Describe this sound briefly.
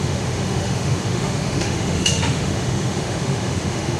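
Wrenches on steel flange bolts clinking as the bolts of a 4-inch pipe flange are tightened.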